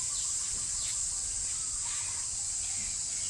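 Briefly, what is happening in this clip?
Steady high-pitched drone of insects such as cicadas or crickets, with scattered short bird chirps over it.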